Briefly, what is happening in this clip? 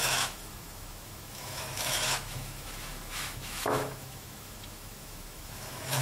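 Hunt 101 steel pointed nib scratching across card as flourished strokes are drawn.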